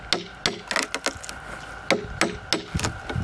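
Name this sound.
wood strikes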